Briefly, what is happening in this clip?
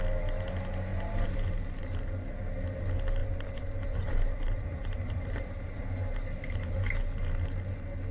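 Ford Sierra Cosworth 4x4's turbocharged four-cylinder engine heard from inside the cabin, driven hard on a gravel rally stage, revs rising and falling through the gears over a heavy low rumble. Frequent sharp ticks of gravel striking the car's underside.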